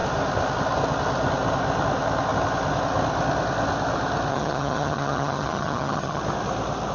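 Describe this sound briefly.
M47 Patton tank's air-cooled V12 engine running steadily on a test stand, a loud, even engine sound with no revving.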